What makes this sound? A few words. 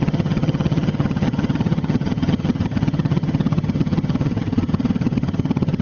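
motorcycle engine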